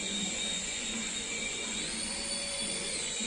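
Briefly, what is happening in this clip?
Small toy helicopter's electric motors and rotors whining steadily as it hovers.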